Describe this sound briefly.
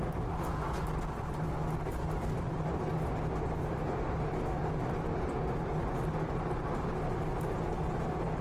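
Scania N280UD double-decker bus's five-cylinder diesel engine running steadily at speed, a loud constant drone heard from inside the passenger saloon.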